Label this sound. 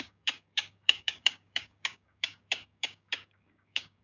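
lorikeet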